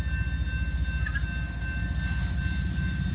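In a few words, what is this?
locomotive horn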